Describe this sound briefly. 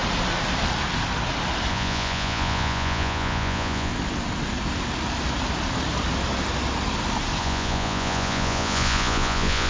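Road traffic on a rain-wet city street: cars and city buses passing, their tyres hissing on the wet road over engine noise. The noise is steady.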